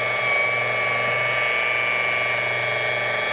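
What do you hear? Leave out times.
Rotary polisher running with a wool pad, compounding a car hood's paint: a steady motor whine that wavers slightly in pitch as the machine is worked across the panel.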